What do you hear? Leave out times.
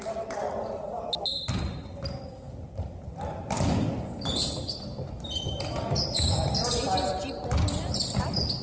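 Basketball bouncing on a hardwood gym floor as players dribble during a game, with short high squeaks among the knocks and indistinct voices of players and spectators, all echoing in a large gym.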